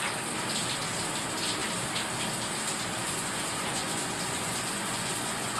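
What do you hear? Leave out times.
Water running steadily from a bathtub tap and splashing in the tub.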